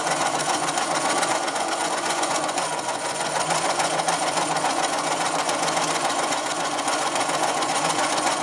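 Bernina sewing machine running steadily at an even speed, sewing a wide zigzag stitch through knit fabric that is being stretched as it feeds.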